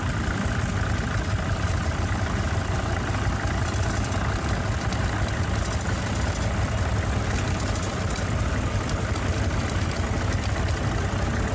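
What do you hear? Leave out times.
Vintage Massey Ferguson tractor's engine running steadily under load as it pulls a mounted plough through the soil.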